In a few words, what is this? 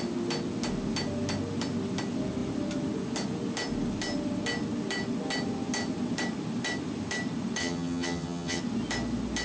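hammer on anvil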